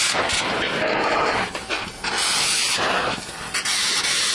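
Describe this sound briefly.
Oxy-fuel torch flame hissing steadily against the rusted exhaust pipe, with a couple of brief dips.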